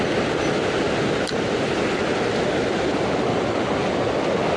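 Steady rush of river water flowing over rocks, with a single sharp click about one and a half seconds in.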